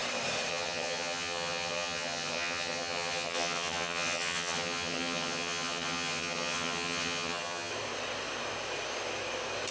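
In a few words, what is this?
fan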